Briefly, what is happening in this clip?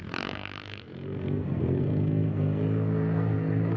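Four-wheel-drive utility ATV engines revving up and down as the quads race around a dirt track, their pitch rising and falling with each throttle change.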